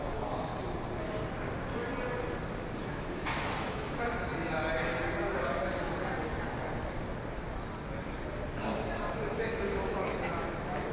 National Taiwan University Hospital, Taipei City - SoundWalk
Zhongzheng District, 台大醫院, 9 October